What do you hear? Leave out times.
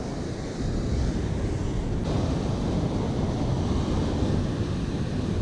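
Ocean surf breaking and washing up the beach, with strong wind buffeting the microphone.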